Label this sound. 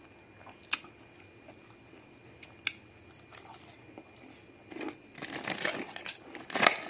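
crunchy food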